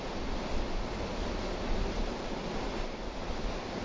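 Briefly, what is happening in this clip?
Steady rushing roar of Yosemite Falls and its creek, with wind on the microphone that dips briefly now and then.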